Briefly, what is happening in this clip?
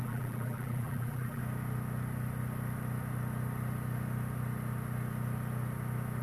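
An engine idling, a steady low hum that holds the same pitch throughout with no revving.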